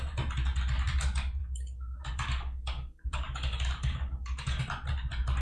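Typing on a computer keyboard: quick, irregular keystrokes with a short pause about three seconds in.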